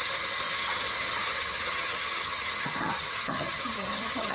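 Chopped tomato sizzling in hot olive and canola oil with garlic in a cooking pot: a loud, steady hiss, with a couple of light knocks about three seconds in.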